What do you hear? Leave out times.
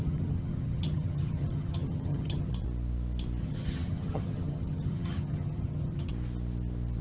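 Irregular, sharp computer mouse and keyboard clicks over a steady low hum.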